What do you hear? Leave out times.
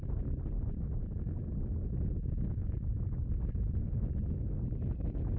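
Airflow of a hang glider in flight buffeting the microphone of a camera mounted on the glider: a loud, steady, low rumbling wind noise that only dips briefly now and then.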